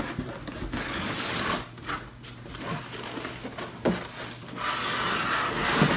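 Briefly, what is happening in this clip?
Cardboard and packaging being handled and rummaged inside a large box: rustling and scraping with a few knocks.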